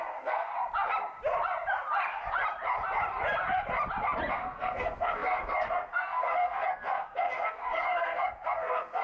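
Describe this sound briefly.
A pack of dogs and puppies barking and yapping all at once, in a constant overlapping chorus with no pause.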